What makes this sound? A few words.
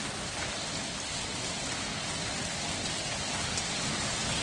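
water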